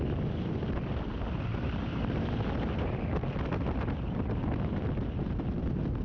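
Wind buffeting the microphone of a moving rider, with road and vehicle noise underneath, loud and steady.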